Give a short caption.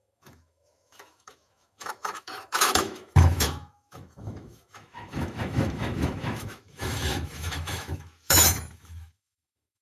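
Metal roller-shutter hardware being handled as a bracket is hooked onto the spring pulley's crossbar: irregular scraping and rubbing with sharp knocks, in bursts with short pauses.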